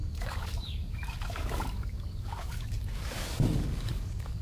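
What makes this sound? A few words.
birds and water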